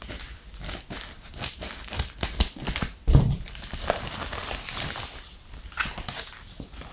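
Scissors cutting a plastic bubble mailer and the plastic crinkling and crackling as the package is handled, with one dull thump about halfway through.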